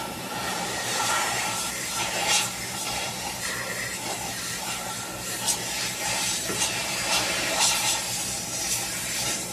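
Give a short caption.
Oxy-fuel torch hissing steadily as its flame heats a bent steel front chassis member for straightening, with scattered clicks and knocks and a low steady hum underneath.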